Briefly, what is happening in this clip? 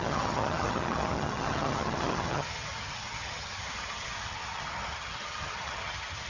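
Hurricane-force wind and driving rain: a steady rushing noise with wind buffeting the microphone.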